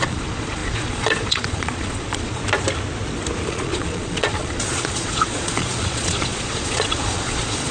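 Kitchen scissors snipping through cooked shrimp shell over a stainless steel plate: a series of short, crisp snips and clicks at irregular intervals, with the loudest a little under one and a half seconds in and near the middle.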